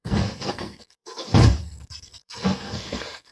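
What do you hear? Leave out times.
Irregular knocks and thumps in a small room.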